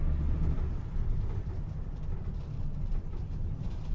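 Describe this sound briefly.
Inside a taxi's cabin on the move: a steady low rumble of engine and road noise.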